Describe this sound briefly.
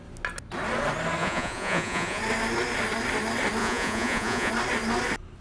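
Countertop blender puréeing seared zucchini and oil into a smooth cream. A few sharp knocks come first.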